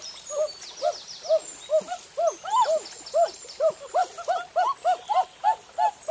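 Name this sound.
hooting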